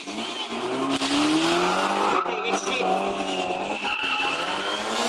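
Stunt motorcycle revving hard, its engine pitch rising about half a second in, with the rear tyre squealing and skidding on the tarmac.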